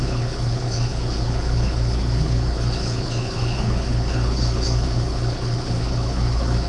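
Steady low mechanical hum, as of a running fan or appliance, with a low tone that pulses in an even rhythm. A few faint, short high sounds come and go over it.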